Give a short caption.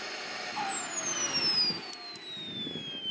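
Radio-controlled model jet's engine whining.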